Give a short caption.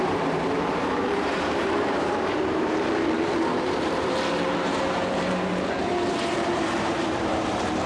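Dirt-track race trucks' engines running hard around the oval. Several engine notes overlap, each rising and falling in pitch as the trucks accelerate down the straights and back off for the turns.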